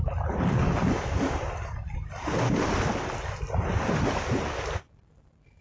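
Water splashing and sloshing in repeated surges, as from someone wading and beating through shallow weedy water, stopping abruptly about five seconds in.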